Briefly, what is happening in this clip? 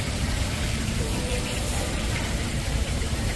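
Steady splash and rush of an indoor waterfall running over rocks into a pool.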